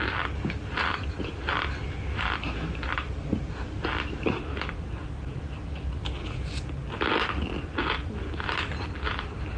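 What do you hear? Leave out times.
A person chewing mouthfuls of dry cornstarch chunks.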